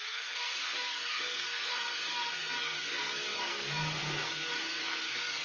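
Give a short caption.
Angle grinder with a sanding disc running against a wooden disc, a steady motor whine over a sanding hiss.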